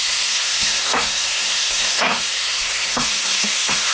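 Pork and onion frying on high heat in a large stainless steel pot, a steady sizzle, with four short knocks about a second apart.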